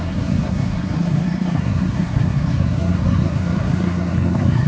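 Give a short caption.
A vehicle engine running steadily at low speed, slowly growing louder as it approaches across the field.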